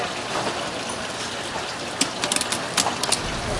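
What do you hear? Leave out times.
A steady kitchen hiss, with scattered sharp clicks of a chef's knife and lobster shell against a wooden cutting board as raw spiny lobster tail meat is cut. Faint voices are in the background.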